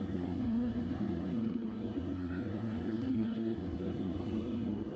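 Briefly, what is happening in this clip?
AgustaWestland AW159 Wildcat helicopter's twin turboshaft engines and main rotor running at flight power as it hovers low and sets down on its wheels.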